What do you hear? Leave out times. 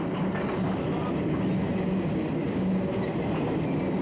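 Rail train flatcars, fitted with racks for carrying rail, rolling past close by: a loud, steady rumble of steel wheels on the rails.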